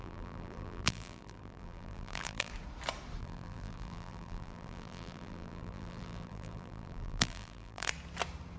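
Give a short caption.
Bug-A-Salt 3.0 salt gun being pumped and fired: about a dozen sharp snaps and clacks in irregular clusters, with a steady low rumble underneath.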